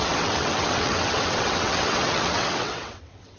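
Heavy rain pouring down, a loud steady hiss that cuts off abruptly near the end.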